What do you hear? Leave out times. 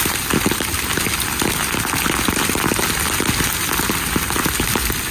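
Steady rain falling, with many close, sharp drop hits pattering throughout.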